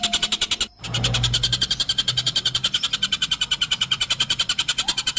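Oriental dollarbird (tengkek buto) giving a long, harsh chattering call of rapid pulses, about ten a second, with a brief break about a second in.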